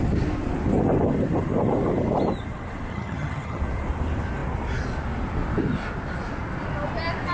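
Downtown street ambience: a steady low hum of traffic with people's voices in the background, and a louder stretch lasting under two seconds about half a second in.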